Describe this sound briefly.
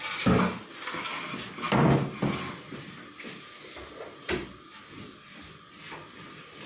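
Irregular knocks, clatter and scraping as baking trays and a long wooden peel are worked in a wood-fired bread oven, loading bread for baking.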